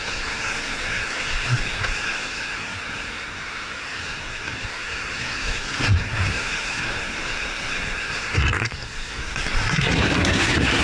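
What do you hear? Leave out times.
Whitewater rapids rushing around a kayak, with low thumps on the kayak-mounted camera.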